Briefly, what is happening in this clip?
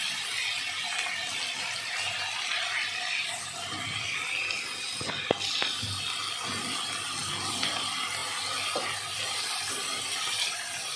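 Chicken pieces sizzling steadily as they fry in oil over high heat in a pot, with a few light knocks of a spatula against the pot.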